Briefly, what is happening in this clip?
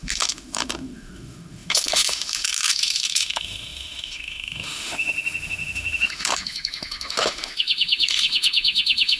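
Clicks, snaps and taps of hand tools working a cable end with a wire stripper.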